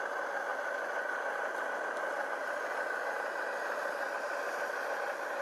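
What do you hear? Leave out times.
Large radio-controlled model vehicle running, a steady, even hum that holds one pitch throughout, with almost no deep rumble.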